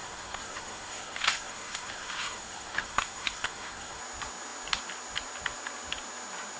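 Typing on a computer keyboard: irregular keystroke clicks, a few per second, as a word is typed.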